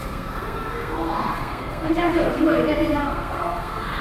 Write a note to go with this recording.
Navigation, Site staff are introduced to a group of children MRT, Sony PCM D50 + Soundman OKM II